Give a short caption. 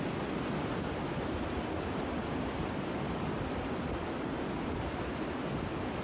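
Ocean surf on a rough sea.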